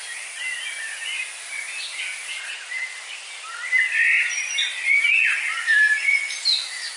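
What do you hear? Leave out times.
Small birds chirping in short, quick calls that come in several clusters, with quieter stretches between them.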